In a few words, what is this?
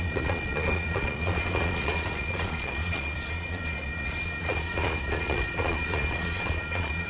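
freight train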